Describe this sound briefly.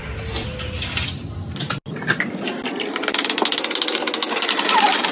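Hand-pulled pull-cord food chopper chopping vegetables.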